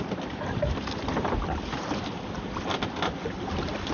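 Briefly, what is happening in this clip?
A crab pot being hauled from the sea over a boat's side: water splashing and streaming off the pot, with scattered knocks of pot and rope against the hull, over wind on the microphone.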